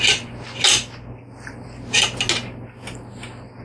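Metal fork scraping against a paper plate while picking up a piece of sardine: a few short scrapes, the loudest about a second in.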